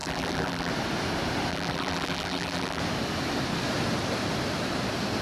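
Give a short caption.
Ocean surf washing steadily, heard with wind on the microphone.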